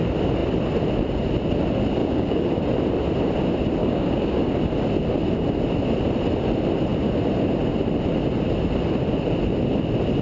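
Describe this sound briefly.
Steady noise of a car under way, heard from on board: engine and tyre rumble at an even pace, with no clear revving.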